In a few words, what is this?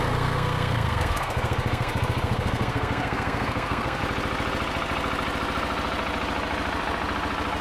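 motorcycle engine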